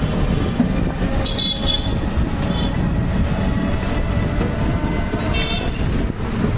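Street traffic heard from a moving battery rickshaw: a steady rumble of road and wind noise, with a few short vehicle horn toots, the clearest about a second in and about five seconds in.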